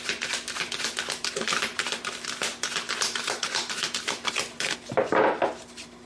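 Tarot deck being overhand-shuffled by hand: a rapid run of card clicks and slaps, several a second, with a louder burst just after five seconds.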